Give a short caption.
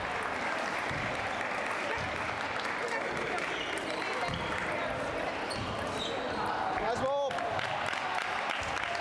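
Busy table tennis hall: celluloid balls click off tables and bats across the hall under steady chatter from players and spectators.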